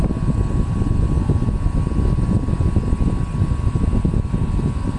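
Condura 1 HP window-type air conditioner running while it is being charged with freon: a steady rumbling rush of air from its fan with a steady high hum over it.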